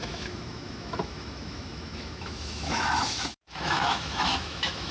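Low steady background noise with a faint click; then, after an abrupt cut about three and a half seconds in, a spoon stirring rice frying with garlic and seasoning in a metal pan, a few short scraping strokes.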